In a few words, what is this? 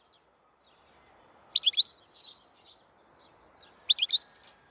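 goldfinch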